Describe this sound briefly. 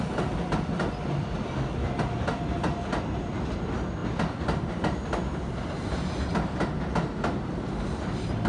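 A New York 7-line subway train of R188 cars rolls past on the elevated track, its wheels clacking over the rail joints.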